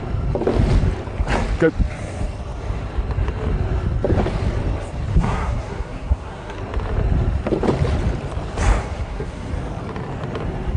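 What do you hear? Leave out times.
Sculling oars of a double scull rowed full slide with square blades.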